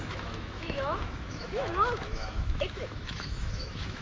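Indistinct voices, with a couple of rising and falling calls about one and two seconds in, over street background noise and light footsteps on pavement.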